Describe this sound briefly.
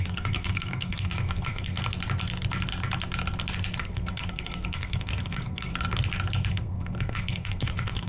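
Continuous typing on a JJW Derivative R1 custom mechanical keyboard.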